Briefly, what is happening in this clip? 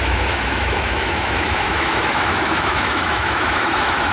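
Water from a man-made rock waterfall and stream running and splashing over rocks into a pond, with a low rumble underneath.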